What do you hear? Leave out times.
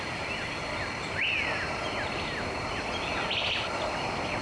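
Birds in tropical forest chirping softly.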